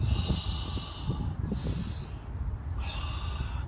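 A man taking two deep breaths between exercises, each a long rush of air, the first lasting about a second and a half and the second near the end. A low steady rumble runs underneath.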